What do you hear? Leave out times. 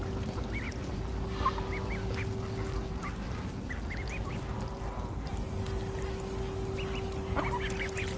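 Ducks and other waterfowl calling on a lake, short quacks and honks scattered throughout.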